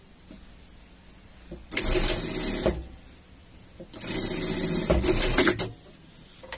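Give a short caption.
Industrial sewing machine stitching a short seam in two brief runs.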